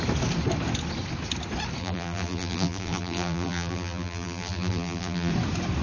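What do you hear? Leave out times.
Suzuki Mehran's small three-cylinder engine and road noise running steadily, heard inside the cabin.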